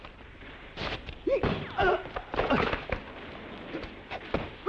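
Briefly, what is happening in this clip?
A string of sharp cracks and thuds, with several short wavering cries or whines sliding in pitch between them.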